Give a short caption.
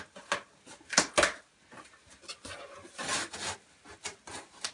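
Small knife scraping and cutting along the packing tape of a cardboard box in short, irregular strokes, with the cardboard rubbing and flexing under the hands.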